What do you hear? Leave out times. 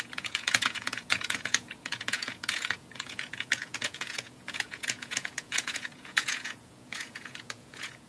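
Small metal battery terminals clicking and rattling against a plastic tub of rinse water as they are swished around with metal forceps.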